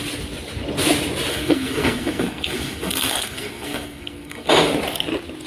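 Crispy batter-fried corn fritter being bitten and chewed: irregular crunching and crackling, with one loud sharp crunch near the end.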